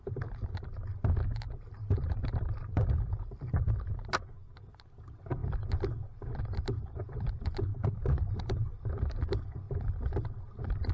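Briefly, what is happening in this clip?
Single outrigger canoe (va'a) being paddled hard through choppy water: repeated splashes of the paddle blade and water slapping against the hull, over a heavy low rumble of wind on the hull-mounted camera's microphone.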